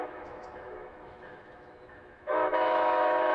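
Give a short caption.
Amtrak Siemens Charger diesel locomotive's air horn: a short blast.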